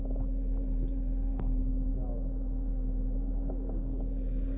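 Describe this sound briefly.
Small boat's outboard motor idling with a steady low hum and rumble.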